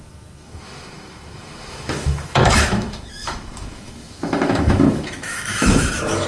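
A few knocks and thuds, the loudest a little under three seconds in and two weaker ones about two and three seconds later, with some rustling between them.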